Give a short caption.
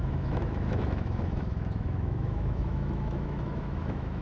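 Motorcycle engine running steadily while riding.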